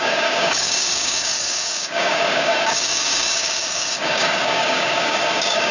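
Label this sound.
welder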